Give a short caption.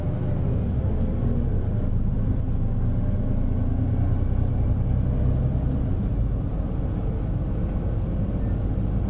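Hino Blue Ribbon City bus's P11C straight-six diesel engine running, heard from inside the cabin with a window half open.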